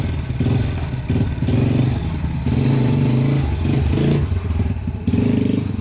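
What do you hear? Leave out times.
Honda Win 100 motorcycle's single-cylinder four-stroke engine revved in repeated surges as the rider pulls away and rides off.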